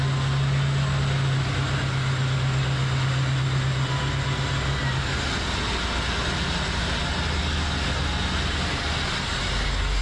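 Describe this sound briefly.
A tow truck's engine runs steadily while driving, heard from the cab.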